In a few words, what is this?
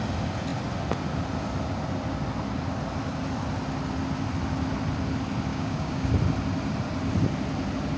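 motor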